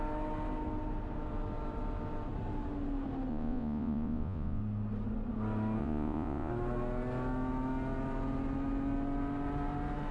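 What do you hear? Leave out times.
S54-swapped BMW E36 M3's straight-six heard from inside the cabin under hard acceleration.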